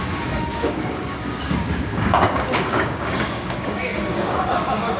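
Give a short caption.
Bowling alley: a bowling ball rolls down a lane with a continuous rumble.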